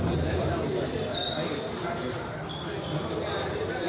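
Table tennis ball clicking back and forth between paddles and table in a rally, echoing in a large hall, with voices around.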